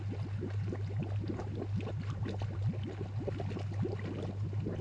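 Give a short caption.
Water bubbling and gurgling steadily as oxygen is pumped into it to revive a freshly landed catfish, over a steady low hum.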